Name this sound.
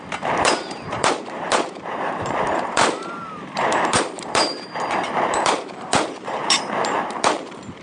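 gunshots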